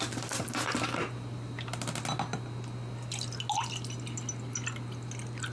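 A plastic water bottle crackles and clicks as its cap is unscrewed in the first second. Softer scattered clicks follow, then water trickles from the bottle into a glass measuring jug near the end.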